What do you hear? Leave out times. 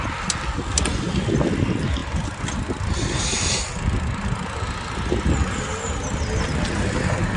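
Wind and road rumble picked up by a phone mounted on the handlebars of a moving Carrera Kraken mountain bike.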